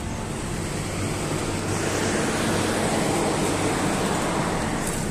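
Steady rushing noise with a low hum from a metro train standing at the platform with its doors open, its air-conditioning and equipment running. It grows a little louder about two seconds in, as the doorway is passed.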